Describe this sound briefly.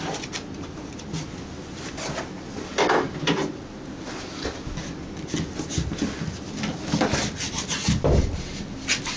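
Vinyl wall wrap being pressed and trimmed by hand along the base of the wall.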